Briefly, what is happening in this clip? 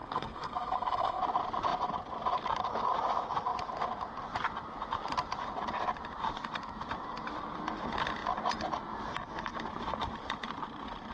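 Mountain bike ridden over a dirt trail: tyres on the ground, with small clicks and rattles from the bike.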